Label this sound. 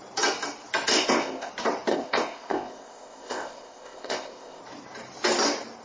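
mower handle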